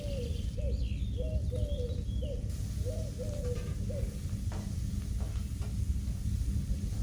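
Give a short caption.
Food frying in oil in a pan, sizzling as a spatula stirs it, with birds chirping in the background.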